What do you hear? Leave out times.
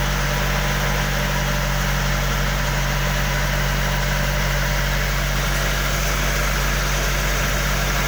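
Engine of a bamboo-outrigger passenger boat (bangka) running at a steady cruising speed, heard on board as a loud, even drone.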